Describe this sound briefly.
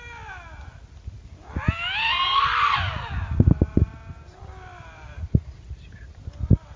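Canada lynx screaming.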